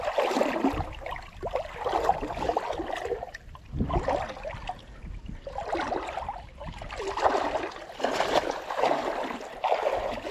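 Water sloshing and gurgling at the side of a boat in irregular surges, with two low thumps, one near the start and one about four seconds in.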